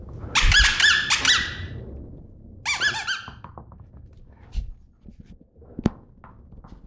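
Squeaky tennis ball bitten by a puppy: two quick runs of loud squeaks, the second shorter. A couple of sharp knocks follow later.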